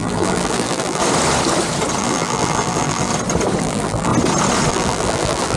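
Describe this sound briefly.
Water swishing and lapping along a sailing catamaran's hulls and wake as it moves slowly in light air, with a low rumble of light wind on the microphone.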